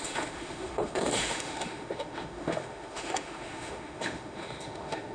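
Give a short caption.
Water washing along the hull of a sailboat under sail.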